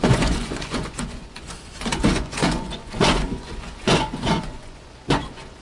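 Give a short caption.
Irregular knocks, taps and clinks of hard objects being handled, some with a short ring.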